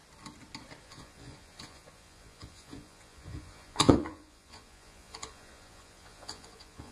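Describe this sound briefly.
Small objects and tools being handled and set down on a wooden workbench: scattered clicks and knocks.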